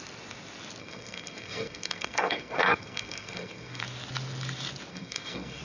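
Gloved fingers smearing soft butter into the ribbed moulds of a cast iron cornstick pan: quiet squishing and rubbing, with one louder smear about two seconds in.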